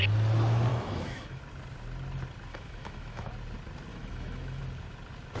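A four-wheel-drive vehicle's engine revs up over the first second, then runs at lower revs, rising and falling. A high steady whine stops just after the start, and there is a sharp click near the end.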